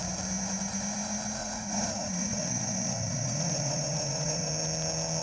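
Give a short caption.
Two cars launching off the line in a quarter-mile drag race and accelerating away down the strip, their engine notes rising and dropping in steps as they gain speed.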